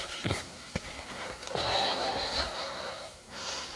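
A short thump about half a second in as a yoga block is set down, two fainter knocks, then a long breath out and a shorter breath in, heard close up.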